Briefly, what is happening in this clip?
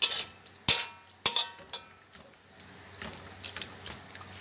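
Metal spatula scraping and clanking against a metal wok while stir-frying chicken pieces, with a faint sizzle of oil underneath.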